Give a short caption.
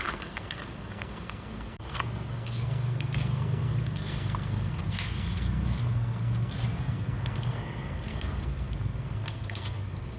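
Dry spaghetti and its plastic packet clicking, crackling and crinkling as the sticks are handled and tipped into a pot of water.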